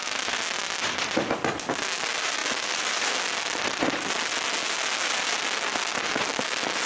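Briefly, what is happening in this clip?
Phantom Fireworks 'Thermal Expansion' 96-shot, 200-gram fireworks cake firing.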